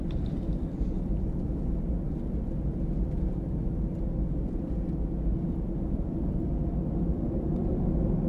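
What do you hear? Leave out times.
Cabin noise of an Airbus A319-112 taxiing, heard from a seat over the wing: a steady low rumble from its CFM56 engines at taxi power with a few steady hums on top.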